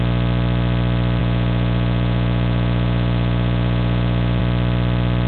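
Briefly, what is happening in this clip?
Steady electrical hum: a dense stack of unchanging tones that holds level throughout, with no owl calls or other sounds standing out.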